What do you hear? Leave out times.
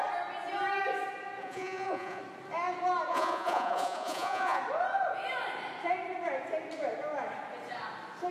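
People's voices talking throughout, not made out as words, with a few thuds or taps.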